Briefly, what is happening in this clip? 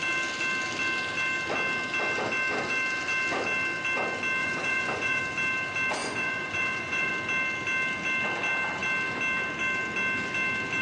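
Loaded spoil wagons of a works train rolling past on the rails.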